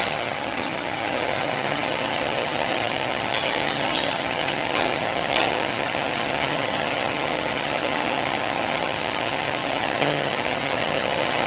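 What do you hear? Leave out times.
Cat 336 Next Generation hydraulic excavator demolishing a brick building: its engine and hydraulics run steadily with a constant whine, while its demolition attachment breaks masonry.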